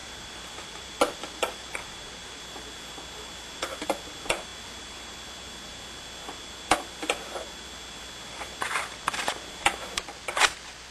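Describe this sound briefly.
A metal spoon tapping and scraping against a milk pitcher and a ceramic mug as frothed milk foam is spooned into the cup.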